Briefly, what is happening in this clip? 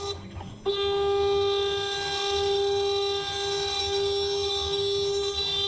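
CNC 6040 router spindle at 24,000 RPM with an end mill cutting aluminum.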